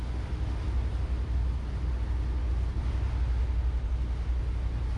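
Motor cruiser under way: a steady low drone from its engines, with an even rushing hiss over it.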